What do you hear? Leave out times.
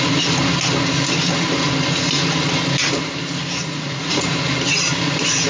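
A spatula stirring a thick paneer butter masala gravy in a metal kadai, with frequent irregular clicks and scrapes of the spatula against the pan. The gravy sizzles softly on the gas flame.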